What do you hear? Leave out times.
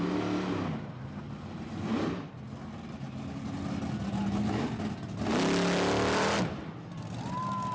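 Monster truck engine revving in repeated hard bursts, its pitch rising and falling with each blip.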